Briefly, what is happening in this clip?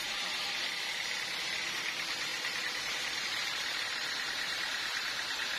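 Band sawmill running, its blade sawing through a squared teak log with a steady mechanical whine.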